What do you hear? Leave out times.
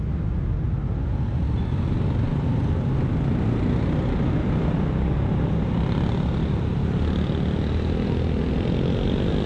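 Motor scooter and motorcycle traffic running close by on a city street, heard from a moving bicycle, under a steady low wind rumble on the camera microphone.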